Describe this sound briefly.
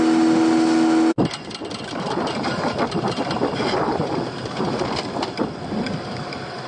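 Small fishing boat's engine running steadily under way, a loud even hum with a clear pitch.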